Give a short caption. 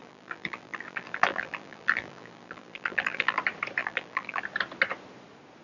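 Typing on a computer keyboard.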